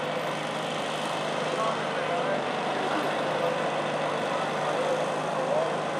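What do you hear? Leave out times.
Small engines idling steadily under a background of crowd chatter.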